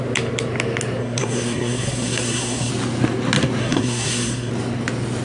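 A few light clicks and taps of clear plastic cups being handled and shifted on a wooden table, over a steady low hum.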